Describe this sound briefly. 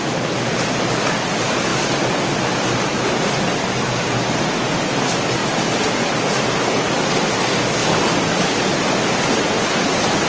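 Steady rushing of water running through a stone-lined mine culvert.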